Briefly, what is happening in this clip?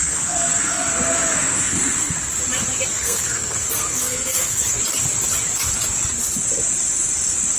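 Crickets chirring as a steady, high-pitched insect chorus.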